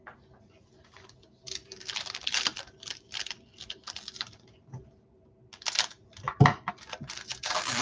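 Crinkly rustling of trading-card packs and cards being handled, in two spells, with a sharp knock in the second.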